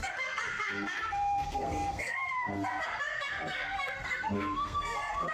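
A man's exaggerated, mocking voice, drawn-out notes sliding up and down in pitch, mixed with "ha, ha" laughs.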